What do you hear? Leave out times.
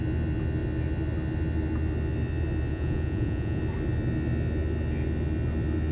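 Boeing 737-800's CFM56-7B jet engines heard from inside the cabin: a steady, loud drone with several steady whining tones above it.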